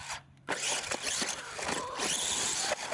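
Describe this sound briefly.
Radio-controlled monster truck driving hard on dirt.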